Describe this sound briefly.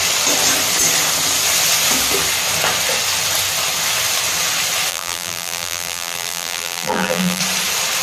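Mustard and cumin seeds crackling in hot oil in a kadhai.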